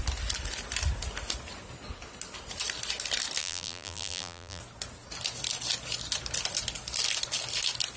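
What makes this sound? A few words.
plastic packaging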